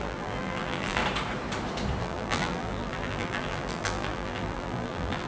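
Irregular light taps and clicks of hands handling a pair of leather sneakers over a shoebox, over a steady hiss.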